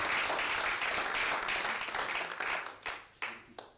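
Applause from a few dozen people clapping. It dies away about three seconds in, with a few last scattered claps.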